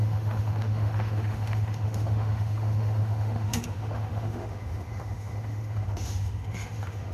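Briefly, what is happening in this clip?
A pot of soup at a rolling boil, bubbling and spattering steadily over a low, even hum. A few sharp clicks stand out.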